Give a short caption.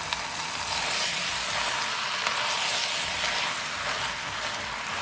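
Beef chunks with peppers, tomatoes and carrots sizzling steadily as they fry in a hot pot, swelling louder a few times.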